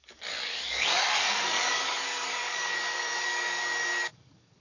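Electric drill spinning a buffing wheel for polishing: the motor starts about half a second in, whines up to speed with a rising pitch, runs steadily, then cuts off suddenly about four seconds in.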